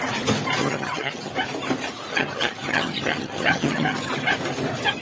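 Young quail in wire cages calling, a string of short chirps several times a second. There is a sharp knock near the end.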